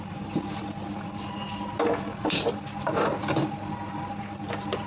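A handful of sharp knocks and clicks in quick succession partway through, over a steady faint hum.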